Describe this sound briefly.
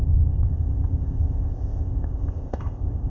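Low rumble of a car's engine and road noise heard inside the cabin while driving.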